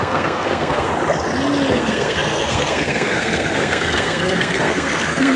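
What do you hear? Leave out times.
Water running steadily over rocks in a small cascade into a river pool, a faint even rush of flowing water.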